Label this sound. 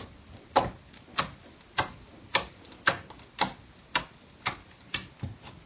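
slime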